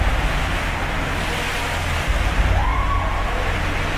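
Storm noise aboard a cruise ship: a steady rushing noise over a deep rumble, with water surging in the rolling ship's pool. A brief rising-and-falling whine comes about two and a half seconds in.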